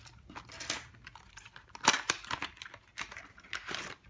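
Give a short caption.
Cardboard trading-card deck box and paper inserts handled by hand: irregular rustles, scrapes and light clicks, with a few louder swishes.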